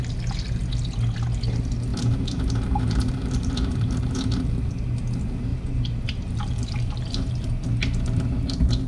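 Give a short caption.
Tap water running into a stainless steel sink and splashing over hands rinsing a small fish, over a steady low hum.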